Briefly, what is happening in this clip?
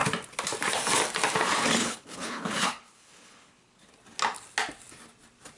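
All-purpose flour poured by the cupful into a stainless steel mixing bowl.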